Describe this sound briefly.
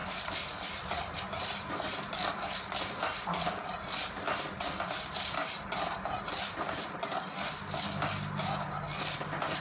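Steel spoon stirring and scraping popcorn kernels in butter and oil around a stainless steel kadai, the kernels clicking against the metal.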